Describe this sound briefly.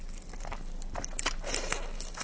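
Close-up eating of whole raw shrimp in marinade: biting, chewing and crunching of the shells, with many small wet clicks.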